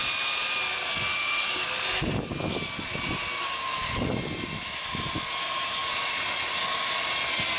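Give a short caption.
Electric drill spinning a 3M headlight-restoration sanding pad against a plastic headlight lens.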